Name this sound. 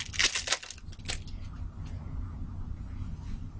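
card pack wrapper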